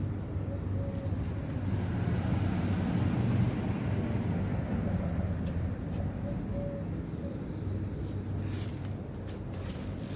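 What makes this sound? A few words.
car engine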